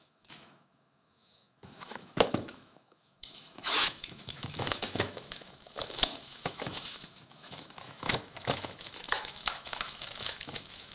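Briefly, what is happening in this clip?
Plastic shrink-wrap being torn and crinkled by hand off sealed football trading-card hobby boxes as they are unwrapped and opened. It goes in an irregular run of sharp crackles and rips with a few short pauses.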